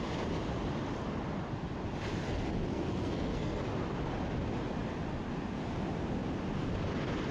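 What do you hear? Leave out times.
Surf breaking and washing up a sandy beach in a steady rush, with wind buffeting the microphone.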